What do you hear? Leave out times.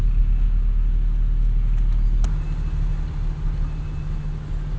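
A motor vehicle's engine running steadily close by.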